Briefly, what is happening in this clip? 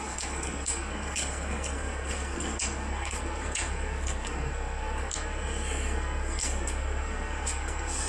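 Wet squishing of bare hands tearing cooked meat off a roasted buffalo head.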